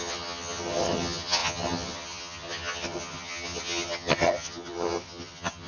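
Hands scraping and crumbling through dry, loose garden soil while digging out potatoes: faint irregular rustling and scuffing, with a few short sharp ticks of clods or stones knocking.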